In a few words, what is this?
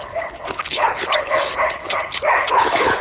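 dog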